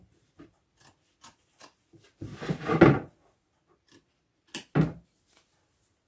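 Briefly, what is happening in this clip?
Scissors cutting away excess appliqué fabric close to the stitching, with the denim rustling as it is handled: several short bursts of snipping and rustling with small clicks, separated by quiet pauses.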